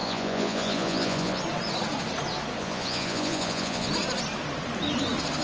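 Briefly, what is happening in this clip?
A shallow mountain stream running over rocks, with small birds chirping many short calls throughout. A high buzz pulses on and off above it.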